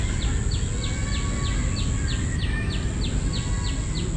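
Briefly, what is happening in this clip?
Lakeside ambience.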